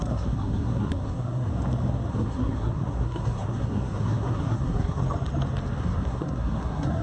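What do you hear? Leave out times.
Engine and road noise of a moving vehicle heard from inside, a steady low rumble with wind noise on the microphone.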